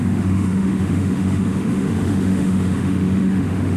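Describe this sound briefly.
Kubota combine harvester's diesel engine running steadily as it cuts rice, a continuous low drone with no breaks.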